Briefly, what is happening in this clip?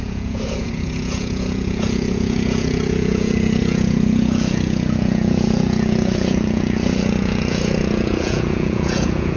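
Camel being milked by hand into a steel pot.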